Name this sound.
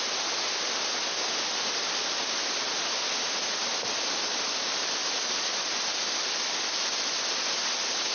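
hiss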